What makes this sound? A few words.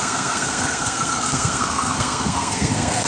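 fire truck siren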